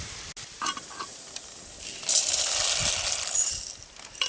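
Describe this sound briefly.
Metal utensil clinking and scraping against an enamel cooking pot of macaroni on a clay stove.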